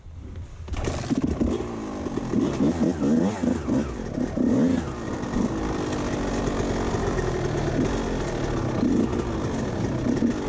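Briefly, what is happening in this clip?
Dirt bike engine revving up and down under throttle as the bike is ridden, its pitch rising and falling over and over.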